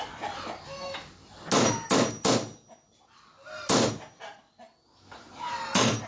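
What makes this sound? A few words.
hammer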